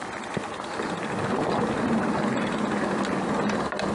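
Mountain bike rolling along a wooded trail and boardwalk: steady tyre-and-trail noise with a few sharp knocks, and a steady low hum that joins about one and a half seconds in.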